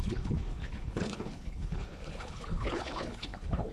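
A hooked bass splashing and thrashing at the surface beside a jon boat as it is landed, with scattered knocks of handling in the boat. One sharp splash or knock stands out about a second in.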